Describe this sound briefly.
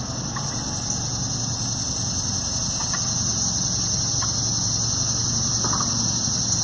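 Turkeys giving scattered short clucks as they settle onto their roost in the trees for the night, over a steady high-pitched drone.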